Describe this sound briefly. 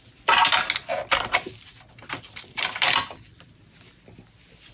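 Clicks and taps of memory modules being unlatched and pulled from the motherboard's RAM slots, in a few short clusters with quiet gaps between.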